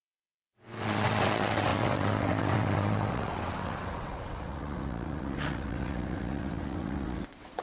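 Street traffic: a motor vehicle comes in loud about a second in and fades over the next two seconds, leaving a steady low engine hum. The hum cuts off abruptly near the end.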